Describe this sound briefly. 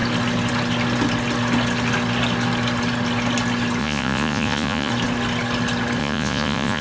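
Kitchen tap running steadily, with a steady low hum underneath.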